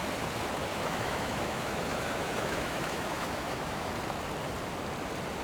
頭城鎮大里里, Yilan County - Sound of the waves
Sound of the waves, On the coast
Zoom H6 MS mic + Rode NT4
Toucheng Township, Yilan County, Taiwan, 21 July 2014, 17:16